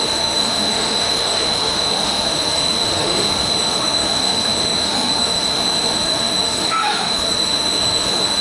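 Core drill on a CNC drilling machine cutting through metal plate under coolant spray: a loud, steady high-pitched whine over constant noise from the cut.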